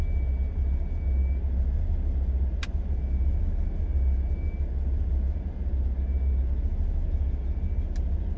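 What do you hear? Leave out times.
Several LiuGong single-drum road rollers driving slowly forward in a line: their diesel engines and steel drums on the gravel road base make a steady, deep rumble.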